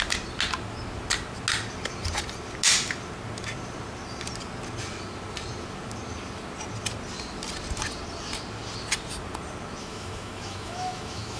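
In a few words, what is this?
plastic case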